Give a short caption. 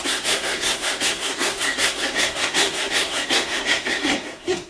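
Hacksaw cutting through the hard plastic housing of an air freshener with quick back-and-forth strokes.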